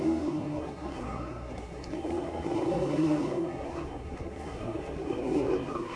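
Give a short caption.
Ford Mustang's engine heard from inside the cabin, revving hard and easing off again and again through an autocross run.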